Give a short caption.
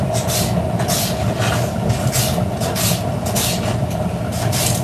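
Knife chopping spring onion and chili on a wooden chopping board.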